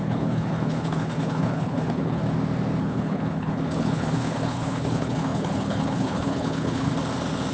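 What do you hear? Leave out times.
Hydraulic slide-out system of a motorhome running with a steady hum while the full-wall sofa-and-wardrobe slide room extends.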